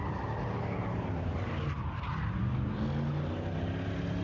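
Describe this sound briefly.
Vehicle engine revving up and down repeatedly while its tyres squeal and skid, as in a burnout or donuts, laying down tyre smoke.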